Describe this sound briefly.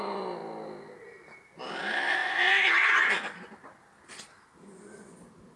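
Siamese cats yowling during mating.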